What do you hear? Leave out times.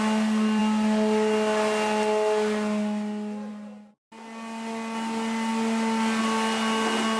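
Electric motor of a workshop power tool running steadily with an even, constant-pitched whine over a hiss.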